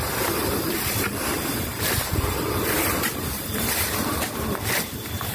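Wind buffeting the microphone in an uneven rumble, with irregular rustling of grass and brush as the camera is carried through the vegetation.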